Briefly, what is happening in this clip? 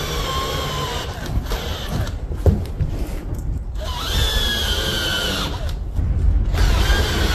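Cordless drill driving screw-in tire studs into the rubber knobs of a tractor tire. The motor whines in three runs, and in the first two the pitch falls as each stud is driven in.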